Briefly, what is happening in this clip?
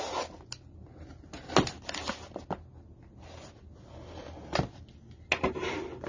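Packaging being handled and opened: scattered sharp clicks and rustles from a cardboard trading-card box.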